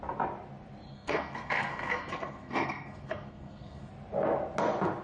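Several glass storage jars clinking and knocking against each other while carried as an armful, in a series of irregular clatters.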